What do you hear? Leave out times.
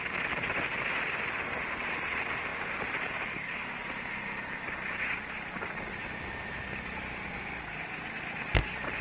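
Go-kart running at speed around a track, heard from an onboard camera as a steady hiss of motor and rushing air with a faint constant whine.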